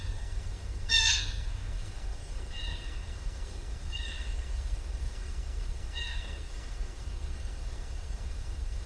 Denmark, ME - Beaver Pond Rd
Walking around the woods. Recorded with Usi mics on a Sound Devices 633